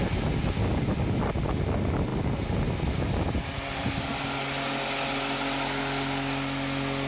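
Large caged high-speed pedestal fan running, driven by its own dedicated fan motor. Its strong airstream buffets the microphone with a gusty rumble until about three and a half seconds in, after which the motor's steady hum and the rush of air are heard.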